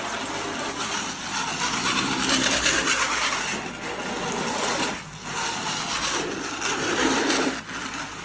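Small electric drive motors and 3D-printed TPU belts and pulleys of a remote-controlled cart running with a rough, grinding whirr as it drives over carpet, broken by short pauses about three and a half, four and a half and seven and a half seconds in.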